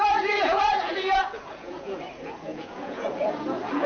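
Voices: a loud, high voice with a wavering pitch for about the first second and a half, then quieter chatter of several people, with no drumming.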